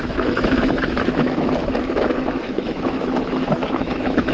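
Mountain bike riding down a rocky, loose trail: a steady rush of tyres on gravel and rock, with many short rattles and knocks from the bike jolting over stones.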